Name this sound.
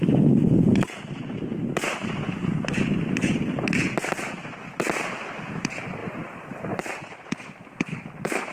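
firework cake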